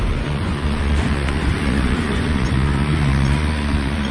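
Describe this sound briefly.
Steady city road traffic noise from passing cars and buses.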